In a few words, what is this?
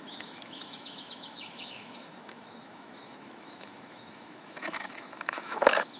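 knife handling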